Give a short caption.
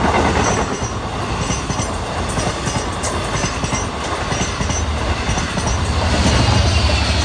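Long Island Rail Road express train passing through a station at speed.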